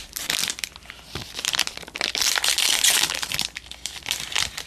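Plastic wrapper of an individually wrapped soft chocolate-chip cookie crinkling and being torn open by hand. It goes as a run of small crackles, with a longer tearing rustle about two and a half seconds in.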